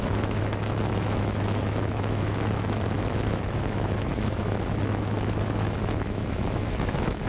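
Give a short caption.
Multirotor drone's motors and propellers running: a loud steady hum over wind-like noise, shifting slightly in pitch now and then, as heard on the drone's own camera.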